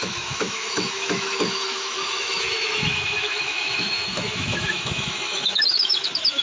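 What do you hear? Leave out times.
Boatyard ambience.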